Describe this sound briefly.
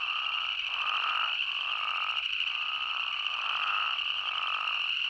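A chorus of spadefoot toads calling.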